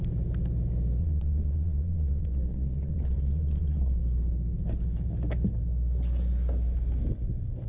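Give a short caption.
Boat engine running steadily with a low rumble, with a few light clicks over it.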